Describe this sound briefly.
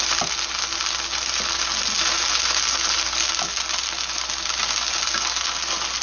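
Kimchi pancakes sizzling in plenty of oil in a nonstick frying pan: a steady high hiss.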